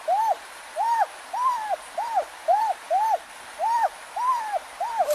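A bird calling: a repeated series of clear hooting notes, each rising and falling in pitch, about two half a second in runs of about five with short gaps. A brief rustle comes near the end.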